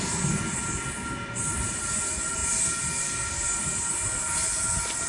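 An OSCAR (H-set) electric multiple unit pulls away. Its traction equipment gives a steady whine with two fixed tones over a low rumble of wheels on rail and a high hiss.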